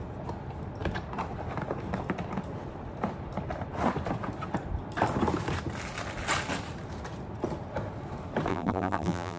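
Rustling, crinkling and irregular light knocks as a storage box and its packaging are handled and unpacked.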